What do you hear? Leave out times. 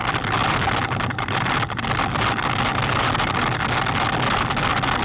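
Steady rumble and rattle of a mountain bike rolling over a rough dirt-and-rock trail, picked up through a handlebar-mounted camera, with many small knocks from the bumps.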